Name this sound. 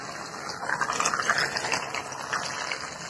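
water splashing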